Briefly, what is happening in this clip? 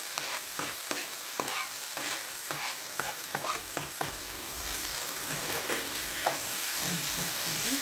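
Mashed roasted eggplant frying in onion-tomato masala in a nonstick pan, sizzling while a spatula scrapes and taps against the pan.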